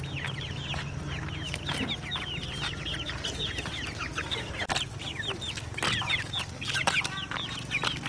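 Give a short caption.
Chickens calling, many short overlapping clucks and cheeps.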